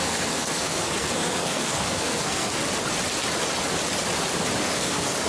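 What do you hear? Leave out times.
Steady rain falling on a surface: a continuous even hiss with scattered small drop ticks.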